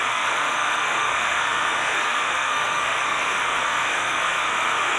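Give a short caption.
Steady, unchanging hiss with a constant high-pitched hum running through it.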